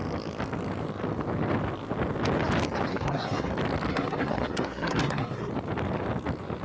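Wind rushing over the phone's microphone on a moving motor scooter, mixed with the scooter's engine and road noise, with sharp crackles of buffeting from about two seconds in.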